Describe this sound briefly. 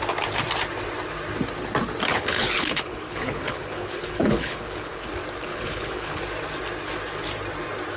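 Earbud packaging being handled and opened by hand.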